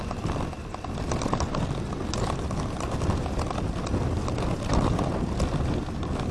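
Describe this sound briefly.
Wind rushing over a bike-mounted camera's microphone on a moving bicycle, with small knocks and rattles from the bike over the road.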